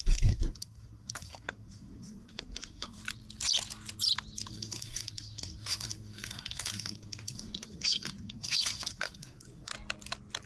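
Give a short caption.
Eurasian tree sparrows pecking and cracking seeds in plastic feeding trays: a run of sharp, irregular clicks and crunches, with a few denser flurries of crackling. A low steady hum runs underneath.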